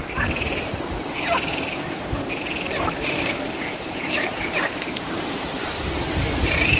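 Frogs croaking from the pond, several short rattling croaks at intervals.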